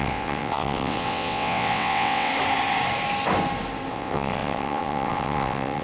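Deckel Maho DC 70V CNC machining center running with a steady machine hum and whine as its spindle head moves. There are three sharp clunks, about a second in, at three and a half seconds and at four and a half seconds, and a hiss of air between the first two.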